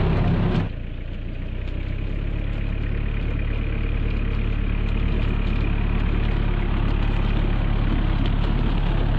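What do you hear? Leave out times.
Small farm tractor's engine running as it cuts through tall grass with a rear-mounted rotary cutter.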